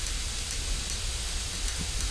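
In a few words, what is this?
power module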